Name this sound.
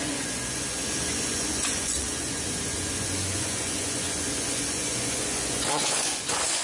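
impact wrench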